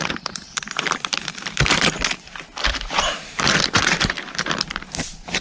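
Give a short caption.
Plastic zip-top bag crinkling and rustling irregularly in the hands, with sharper crackles here and there, as seasoned perch fillets are worked around inside it to coat them.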